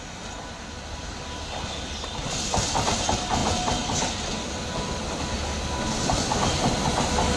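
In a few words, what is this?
train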